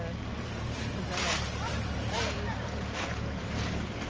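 Small motor cruiser's inboard engine chugging steadily at low speed as the boat passes close by, with wind on the microphone now and then.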